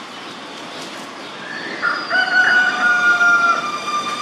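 A rooster crowing once: one long call starting about two seconds in, rising at first, holding a steady pitch, then trailing off lower near the end.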